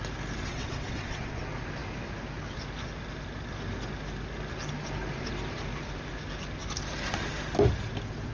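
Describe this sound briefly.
Small craft tools and paper handled on a table.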